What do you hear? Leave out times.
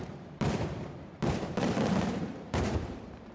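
Daytime fireworks display.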